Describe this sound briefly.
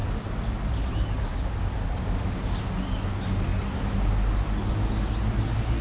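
Steady rushing of a shallow river running over rapids.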